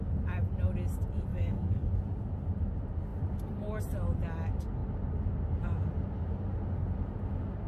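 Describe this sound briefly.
Steady low rumble of a car heard from inside the cabin, under a woman's talking that comes and goes.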